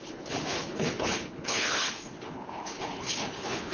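Handling noise as a front-load washing machine is tilted and shifted on its packing base: irregular scraping and rustling, loudest about two seconds in, with a sharp knock near the end.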